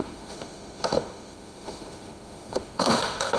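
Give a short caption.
Scattered light plastic clicks and small rattles as wiring-harness push clips are pried loose from the back of motorcycle gauges.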